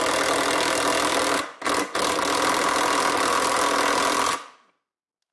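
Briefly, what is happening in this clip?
A DINSHARE 20V brushless cordless 1/2-inch impact wrench is driving a screw into a wooden board, its hammer mechanism rattling hard under load. It runs in three stretches.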